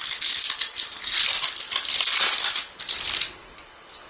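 A 2015 Topps Chrome football card pack's wrapper crinkling in bursts as it is opened, loudest a little over two seconds in.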